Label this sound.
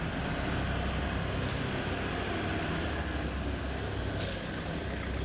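car engine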